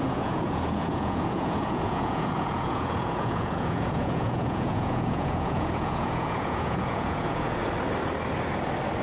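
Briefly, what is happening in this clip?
Chiltern Railways Class 165 diesel multiple unit passing close along the platform: a loud, steady rush of diesel engines and wheels on the rails.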